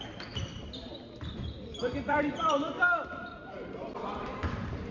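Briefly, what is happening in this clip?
Basketball bouncing on a hardwood gym floor amid players' and spectators' voices, all echoing in a large gymnasium.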